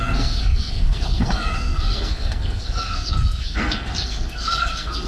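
A bird singing short repeated phrases, about one a second, each a brief held note with quick high chirps, over a steady low rumble of background noise.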